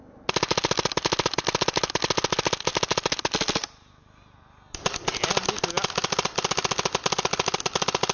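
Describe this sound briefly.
Racegun Halfblock Autococker paintball marker firing very fast, in long unbroken strings of shots.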